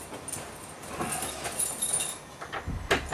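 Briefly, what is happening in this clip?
Keys jangling and clicking at a door lock, ending in a few sharp knocks from the lock and handle as the door is unlocked.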